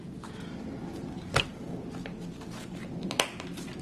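Paper planner pages rustling as they are handled, with two sharp clicks from the ring-bound planner, about two seconds apart.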